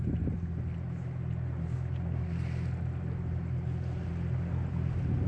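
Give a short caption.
Outboard motor of an inflatable boat running steadily, a low even hum that holds without rising or falling.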